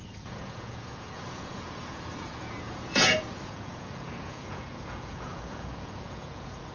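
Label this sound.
pot lid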